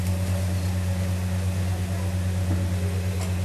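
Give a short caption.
Potato snack balls deep-frying in a kadai of hot oil, with a faint steady sizzle under a strong, steady low hum.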